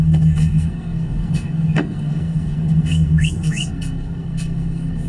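A truck engine running steadily at a low, even hum, with three short rising chirps a little past halfway.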